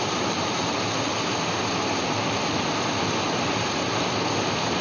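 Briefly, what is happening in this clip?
Heavy rain pouring steadily onto a concrete yard, a dense, even hiss of countless drops.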